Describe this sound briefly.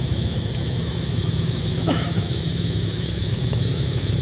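Steady outdoor background noise: a low rumble under an even hiss.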